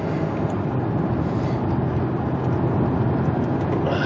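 Inside the cabin of a 2007 Lexus ES 350 on the move: steady tyre, road and engine noise, growing a little louder as the car picks up speed.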